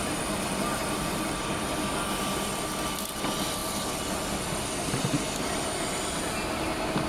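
Metal lathe running under automatic feed, its cutting tool working through a bronze workpiece: a steady mechanical running noise with a faint thin whine from about a half to three seconds in, and a few light knocks around the middle.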